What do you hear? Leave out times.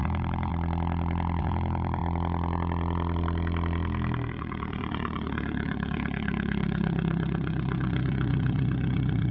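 Cold start of a 2013 Ford Focus 2.0-litre four-cylinder, straight-piped from the first catalytic converter back.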